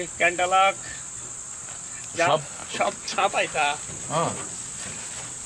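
Insects keeping up a steady high-pitched drone in the background.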